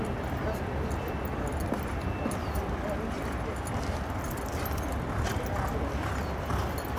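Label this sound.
horse hooves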